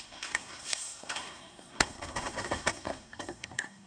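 A series of irregular light clicks and knocks, with one heavier knock about halfway through.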